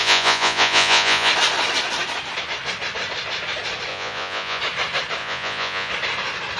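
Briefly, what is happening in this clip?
Narrow-gauge steam locomotives working a freight train, their exhaust chuffing in a quick, regular beat with steam hiss.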